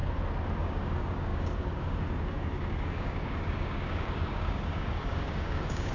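Steady low rumble of a semi-truck, with no change in level throughout.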